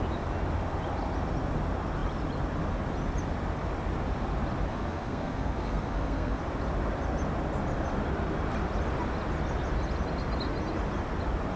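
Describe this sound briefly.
Steady distant rumble of a taxiing Boeing 777-200's jet engines at low power, with faint bird chirps scattered over it.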